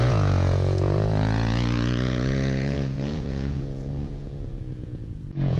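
A Kawasaki KLX pit bike's small four-stroke single-cylinder engine passes close by, then its note drops and fades as the bike rides off down the trail. About five and a half seconds in, the engine is suddenly loud and close again.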